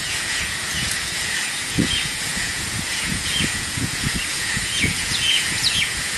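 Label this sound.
water splash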